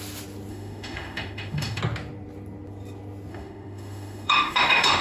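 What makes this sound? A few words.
plates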